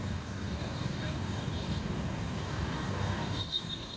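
Loud, steady street-stall din: traffic noise and background voices, with a large kadai of oil bubbling as potato slices fry. The sound changes abruptly near the end.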